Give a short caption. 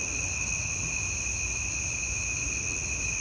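Dusk chorus of insects such as crickets: several steady high-pitched trills at different pitches layered together, one finely pulsing, with a low background rumble.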